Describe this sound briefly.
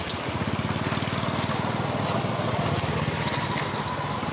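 A small engine running steadily, with a rapid even pulsing.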